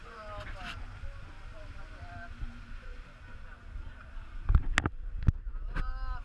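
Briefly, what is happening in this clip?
Several people's voices talking indistinctly at close range over a low wind rumble on the microphone.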